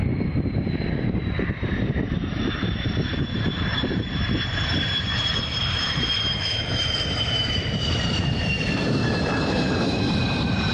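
Jet engines of an F-15 fighter rolling along the runway: a high turbine whine that slowly falls in pitch over a rumble that grows louder in the second half.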